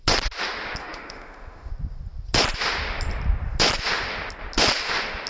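Ruger PC Carbine, unsuppressed 9mm, fired four times: one shot, then after a pause of about two seconds, three more about a second apart, each shot trailing off in echo.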